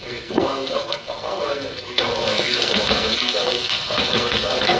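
Chopped garlic frying in oil in a wok, sizzling and crackling as it is stirred with a wooden spatula. A single sharp knock comes about half a second in, and the sizzle grows louder about two seconds in.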